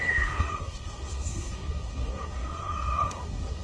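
A cat meowing twice: a short call right at the start that falls slightly in pitch, and a second, slightly longer call that rises and falls, beginning a little past two seconds in.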